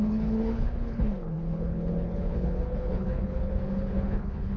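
Toyota 3S-GE Beams four-cylinder engine in a BMW E30, heard from inside the cabin while accelerating hard. The revs climb, drop sharply on an upshift a little over a second in, climb again through the next gear and level off near the end.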